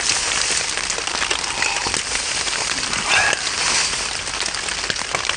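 Light drizzle falling on a tent's fabric, heard from inside the tent: a steady soft hiss with scattered single drops ticking sharply on the fabric, a few of them louder.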